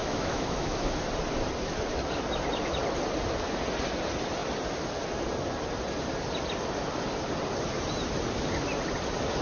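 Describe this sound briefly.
Steady wind rushing across an open field, with ragged low rumble on the microphone, and a few faint, short high bird chirps now and then.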